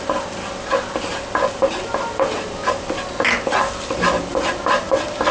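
A spatula stirring and scraping flour into melted butter in a non-stick pan, in short irregular strokes about two a second, over a light sizzle: a butter-and-flour roux cooking as the base of a white sauce.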